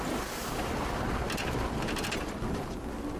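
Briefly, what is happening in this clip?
Vehicle driving slowly over a rough, muddy dirt trail, heard from inside the cab: a steady low rumble of engine and tyres.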